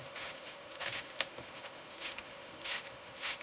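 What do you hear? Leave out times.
Craft paper being handled on a desk: irregular rustles, scrapes and light taps. A faint steady hum runs underneath.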